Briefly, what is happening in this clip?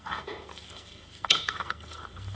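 Socket wrench working bolts loose on a motorcycle's frame: scattered small metallic clicks and taps.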